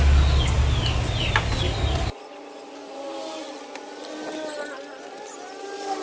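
Outdoor background: a loud low rumble with quick repeated high chirps that cuts off abruptly about two seconds in, then quieter ambience with an insect buzzing whose pitch wavers.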